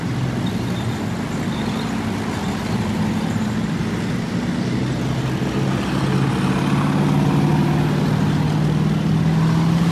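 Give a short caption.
Column of heavy tracked military vehicles, among them an armoured carrier and a self-propelled howitzer, driving past one after another. Their diesel engines give a deep, steady drone whose pitch shifts and swells as each vehicle goes by.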